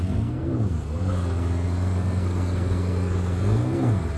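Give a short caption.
Car engine idling and being revved in short throttle blips several times.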